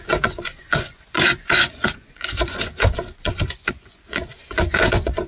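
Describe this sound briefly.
Knife chopping oiled pumpkin seeds on a small plastic cutting board.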